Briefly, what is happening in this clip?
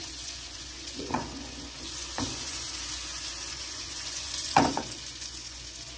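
Flour-dredged mackerel pieces frying in oil in a pan.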